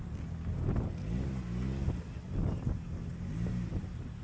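Car engine running close by, its revs rising and falling a few times over a steady rumble.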